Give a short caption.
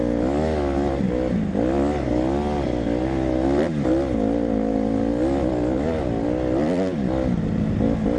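Honda CRF150R dirt bike's four-stroke single-cylinder engine being ridden hard, its pitch rising and falling over and over with the throttle and gear changes, heard close up from the rider's helmet.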